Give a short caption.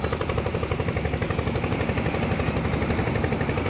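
A nearby engine running at a steady idle: a rapid, even clatter that neither rises nor falls.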